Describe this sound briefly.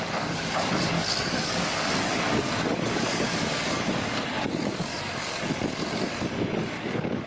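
Diesel engine of a Caterpillar 930 wheel loader running under throttle as the machine drives across the yard.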